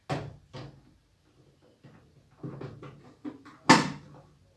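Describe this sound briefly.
Plastic detergent dispenser drawer of a Synix 7 kg front-loading washing machine being handled, pulled out and pushed back in: a series of knocks and clicks.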